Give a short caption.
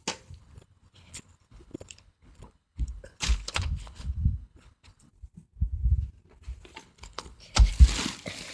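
Handling noise from a handheld camera's microphone: irregular rubbing, scraping and knocks as it is swung about.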